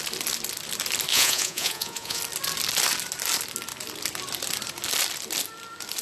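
Clear plastic bag crinkling as the squishy toy inside it is squeezed and turned, in about four louder crinkles a second or two apart, with lighter crackling between them.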